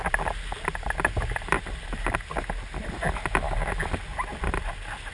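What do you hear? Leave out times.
Wind rumbling on an action camera's microphone on a windsurf rig, with irregular slaps and splashes of water as the board rides through whitewater on a wave.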